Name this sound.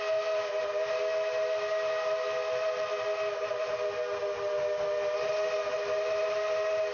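steam locomotive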